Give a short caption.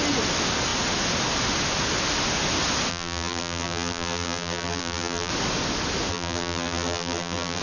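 A flooded, swollen river rushing over rocks.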